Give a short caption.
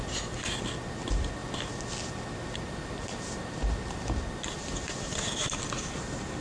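A kitten scuffling and clawing at a cord on carpet: scattered soft scratches and rustles over a steady hiss.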